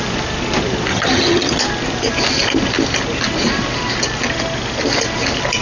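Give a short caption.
A person eating Korean-style beetroot salad with chopsticks, close to the microphone: faint wet chewing and lip smacks broken by many small sharp clicks.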